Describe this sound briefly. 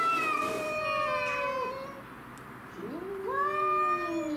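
Domestic cats caterwauling in a fight standoff: long, low, wavering yowls that slide up and down in pitch.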